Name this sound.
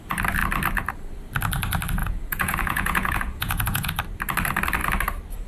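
mechanical keyboard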